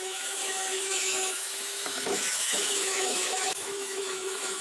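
Electric angle grinder fitted with a sanding disc, running at a steady whine while sanding the edge of a pine board, with a hissing rub of abrasive on wood. The rubbing gets louder for a stretch in the middle as the disc is pressed harder onto the wood, with one sharp tick as it first bites.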